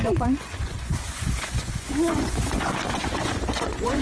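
Brief snatches of quiet talk over a faint steady hiss, with low irregular thumps.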